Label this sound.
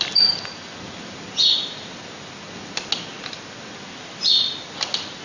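mouse click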